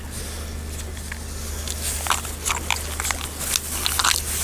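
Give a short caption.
Small plastic tackle boxes being handled while a jig head is picked out.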